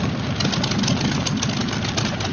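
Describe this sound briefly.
Streamliner C-16's inline sixteen-cylinder engine, built from two Buick straight-eight engines joined end to end, running at low speed as the car drives slowly past.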